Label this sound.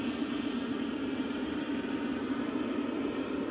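model train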